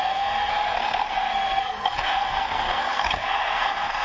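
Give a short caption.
Electric motor and gear drivetrain of a 1/10 Team Associated B44 four-wheel-drive buggy whining under throttle, recorded from a camera mounted on the car.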